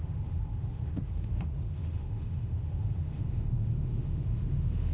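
Car driving, heard from inside the cabin: a steady low rumble of engine and road noise. It cuts off suddenly near the end.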